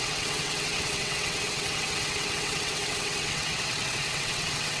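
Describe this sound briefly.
Toyota Echo's 1.5-litre four-cylinder engine idling steadily, with a strong, even hiss like rushing air over the engine hum. The owner cannot place the hiss and doubts that the intake alone could be that loud.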